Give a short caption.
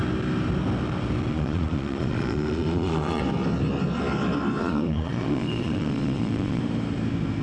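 Ducati 1098S L-twin engine pulling hard at speed.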